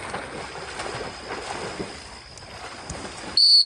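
A retriever pup swimming through marsh water, with soft, irregular splashing and wind on the microphone. Near the end, one short, loud, shrill whistle blast.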